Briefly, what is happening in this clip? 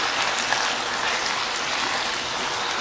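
Yakisoba noodles and pork belly frying in a pan: a steady sizzle with a few faint crackles.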